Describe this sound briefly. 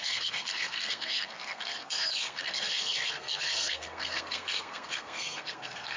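A flock of black-headed gulls squabbling over food: a dense, continuous clamour of harsh calls and squeals, with wings flapping.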